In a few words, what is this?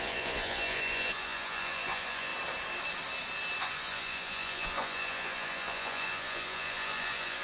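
vacuum cleaner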